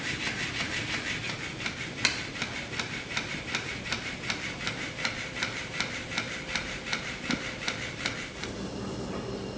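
Electric flopping fish cat toy wiggling on a concrete floor: a faint motor whir with its tail ticking against the floor about three or four times a second. One sharper tick about two seconds in, and the ticking stops near the end.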